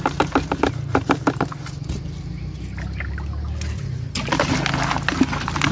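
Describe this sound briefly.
Live small river fish flapping in a plastic bucket, giving a quick run of sharp taps.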